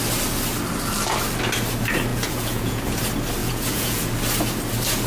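Small handling sounds at a dinner table, a few scattered clicks and light rustles, over a steady low hum.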